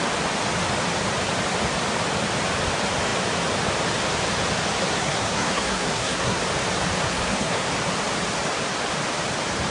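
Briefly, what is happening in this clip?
Steady rushing of a waterfall, water cascading down smooth rock slabs into pools.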